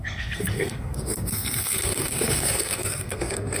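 Tracing paper rustling and crinkling faintly as it is turned over a paper worksheet, with a few soft clicks.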